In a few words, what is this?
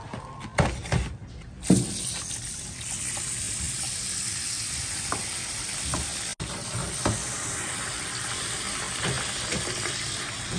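water tap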